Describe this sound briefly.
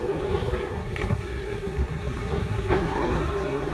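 Ferrari 812 Superfast's V12 with a Novitec exhaust, running loud at a steady engine speed as the car cruises along.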